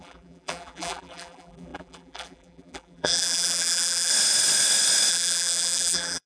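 Handheld laser welding torch welding a seam on sheet metal: a loud, steady hiss with high whining tones for about three seconds, cutting off suddenly. Before it starts, a few light clicks and taps of the metal being handled.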